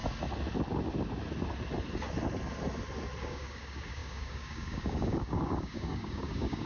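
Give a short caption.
Shantui DH17C2 bulldozer's diesel engine running, a steady low rumble overlaid with dense irregular rattling, with wind buffeting the microphone.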